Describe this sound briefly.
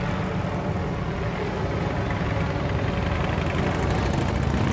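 A long column of motorcycles, many of them Harley-Davidson cruisers and touring bikes, riding past one after another at low speed with a steady engine rumble.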